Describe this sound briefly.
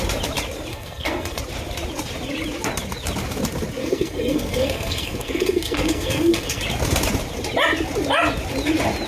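A flock of domestic fancy pigeons cooing in overlapping low, wavering calls, with brief wing flaps and shuffling now and then.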